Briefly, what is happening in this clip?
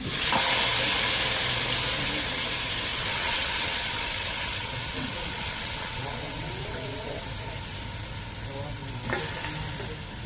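Native chicken pieces hitting hot oil in a cooking pot and sizzling loudly on the browned garlic, ginger and onion: the first searing stage of a chicken tinola.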